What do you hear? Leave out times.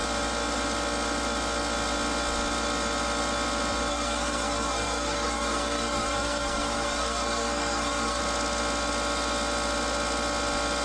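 Traeger pellet grill running with its lid open, a steady electric hum from its fan that holds unchanged throughout.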